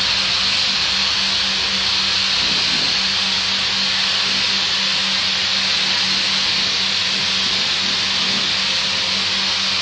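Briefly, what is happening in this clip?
Compressed-air paint spray gun hissing steadily as a car is sprayed.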